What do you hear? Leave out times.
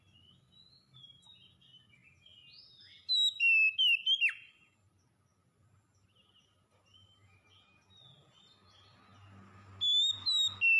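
Oriental magpie-robin (kacer) singing.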